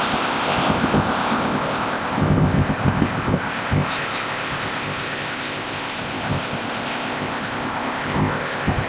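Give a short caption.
Steady wash of surf from breaking ocean waves, with wind gusting on the microphone.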